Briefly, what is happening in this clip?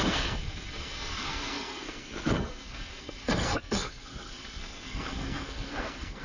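Mountain bike descending a rough trail: a steady rumble of knobby tyres on dirt and rattle from the bike, broken by several sharp clunks from hits and landings.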